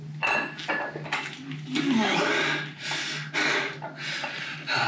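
A man breathing hard and fast through strenuous dumbbell reps, about two breaths a second, with a strained grunt falling in pitch about two seconds in. A steady low hum runs underneath.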